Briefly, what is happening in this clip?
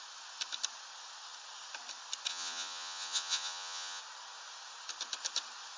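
Great tit pecking at a wooden feeder perch.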